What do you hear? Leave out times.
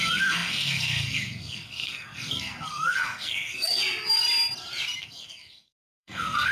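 A chorus of birds chirping and chattering.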